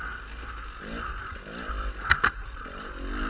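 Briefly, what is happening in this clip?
Dirt bike engine revving up and down as the bike is ridden over rough ground, with steady wind noise.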